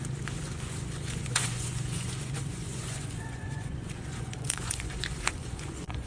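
Lemongrass stalks being cut at the base with a knife and pulled from the clump: dry grass and leaves rustle and crackle, with several sharp snaps as stalks give way.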